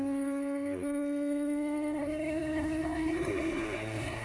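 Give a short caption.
Yamaha R1 sport bike's inline-four engine heard onboard at track speed, with wind noise on the microphone.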